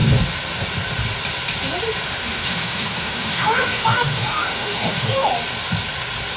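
Chopped onions and other vegetables sizzling steadily in a frying pan on the stove.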